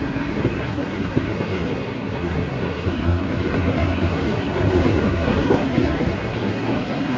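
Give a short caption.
Double-stack intermodal container train of well cars rolling past: a steady rumble of steel wheels on rail, with a continuous run of clicks as the wheels cross rail joints.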